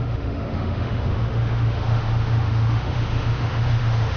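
New twin Suzuki DF200 outboard motors running with the boat under way: a steady low engine drone under the rush of water and wind.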